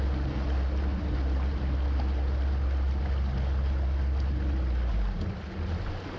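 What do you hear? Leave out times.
Bass boat's Mercury Pro XS four-stroke outboard running under way, with water and wind noise over a steady low engine hum.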